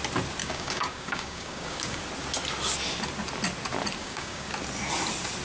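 Irregular light clicks and taps of small hand tools and polymer clay pieces being handled and set down on ceramic tiles, the sharpest about half a second in.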